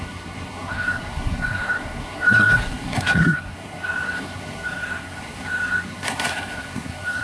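A vehicle's reversing alarm beeping steadily at one pitch, about two beeps a second, starting about a second in, over a low rumble. Two louder clunks come about two and a half and three and a half seconds in.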